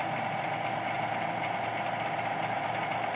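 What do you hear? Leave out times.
Caterpillar D8T bulldozer's diesel engine running steadily under load as the dozer pushes trees and brush.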